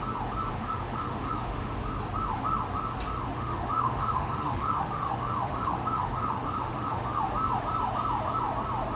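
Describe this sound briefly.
Emergency vehicle siren in a fast yelp.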